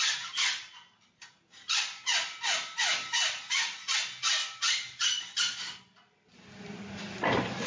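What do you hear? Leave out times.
Hacksaw cutting a perforated sheet-metal cable tray clamped in a bench vise.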